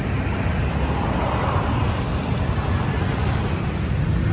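City street traffic: a steady rumble of passing vehicles, swelling briefly about two seconds in.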